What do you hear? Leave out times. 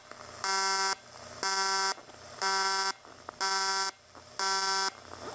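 AC TIG welding arc on aluminum sheet, buzzing at a pitch set by its 200 Hz AC frequency.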